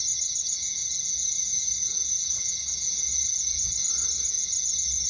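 Chorus of night insects: a steady, high-pitched shrill trilling with no break.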